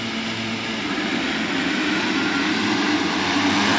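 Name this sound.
motocross bike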